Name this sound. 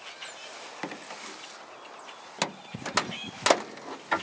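car body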